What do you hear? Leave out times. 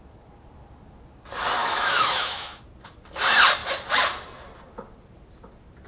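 Corded electric drill run in short bursts.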